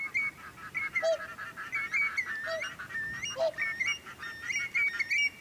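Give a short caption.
Many birds calling over one another in short, repeated calls, some low and some high.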